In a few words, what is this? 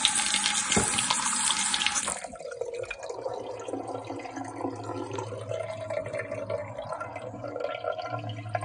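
water tap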